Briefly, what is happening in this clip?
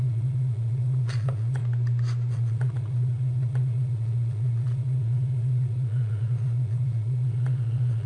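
A steady low electrical hum, with a few sharp clicks from working a computer to draw.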